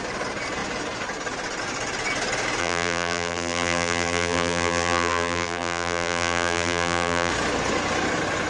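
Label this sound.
tractor engine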